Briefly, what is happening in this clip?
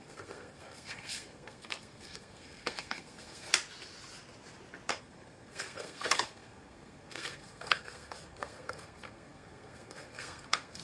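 A sheet of paper being folded and creased by hand on a tabletop: irregular crisp crackles, rustles and taps as fingers press the creases flat.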